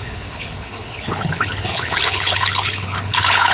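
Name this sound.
rice washing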